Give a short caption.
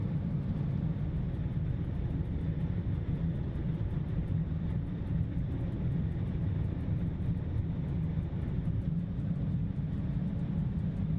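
John Deere self-propelled forage harvester working under load, chopping standing corn, heard from its cab: a steady, deep drone of engine and chopping machinery that goes on without a break.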